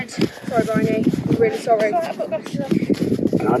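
People talking, their words not made out, over a few light taps.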